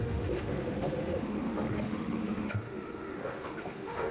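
Water poured in a steady gushing stream from a steel vessel into a pressure cooker of soaked rice, filling it.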